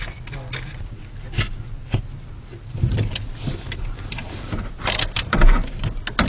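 Irregular metallic clicks and clinks of a hand wrench and nuts being run onto the brake booster's mounting studs under the dashboard and tightened, with a louder clatter about four and a half seconds in and again near the end, over a low steady hum.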